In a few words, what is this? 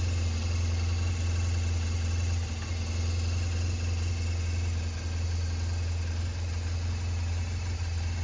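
motorcycle engine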